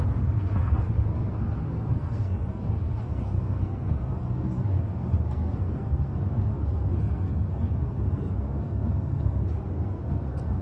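Car driving slowly on a wet road, heard from inside the cabin: a steady low rumble of engine and tyres, with a few faint ticks.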